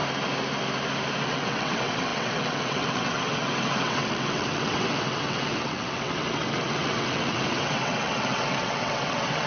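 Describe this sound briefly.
Robinson R44 Raven I helicopter in flight, heard from inside the cabin: the steady drone of its six-cylinder piston engine and rotors, a constant low hum under an even rushing noise.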